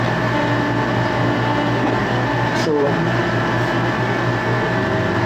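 Steady background hum and hiss with a faint constant high whine, and a man saying one short word about halfway through.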